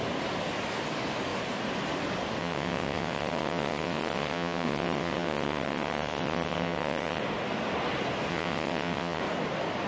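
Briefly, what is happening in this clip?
Steady roar of a drilling rig blowout: gas and drilling mud jetting uncontrolled from the well through the rig floor.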